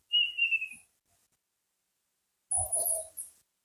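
A faint bird call: one thin, slightly falling whistled note about half a second in. A brief faint sound follows shortly before the three-second mark, with near silence between.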